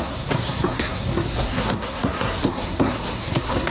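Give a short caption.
Metal ladle stirring and scraping mutton karahi around a black iron wok, with many quick clinks against the pan, over the steady sizzle of the meat and tomatoes frying. A low steady hum runs underneath.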